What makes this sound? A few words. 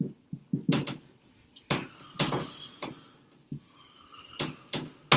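tapping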